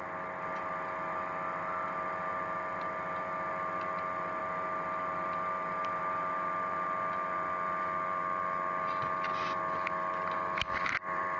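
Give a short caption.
Steady machine hum made of several held tones over a low rumble, unchanging throughout.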